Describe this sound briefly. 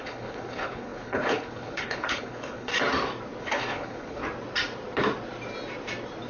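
Scattered clicks and knocks, about a dozen spread over the stretch.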